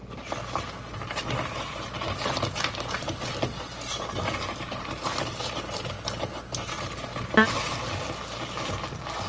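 Spatula stirring and scraping thick sweet azuki bean paste along the bottom of a pot over the heat, the thickening paste bubbling and spattering in irregular crackles. A brief squeak about seven and a half seconds in.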